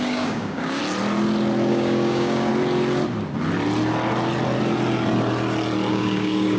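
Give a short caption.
Tube-frame off-road buggy's engine revving hard as it races round a dirt course, the pitch climbing and falling again and again as it accelerates and backs off.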